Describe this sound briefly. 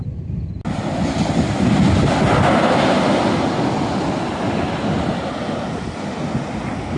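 Ocean surf breaking on a sandy beach, the wash swelling and fading with each wave, with wind on the microphone.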